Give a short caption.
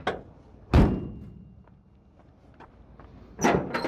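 Metal clunks and a heavy slam from the body of a 1973 International Loadstar truck as its engine compartment is opened.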